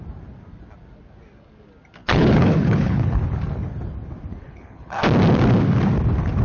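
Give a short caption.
Towed artillery guns firing a ceremonial gun salute.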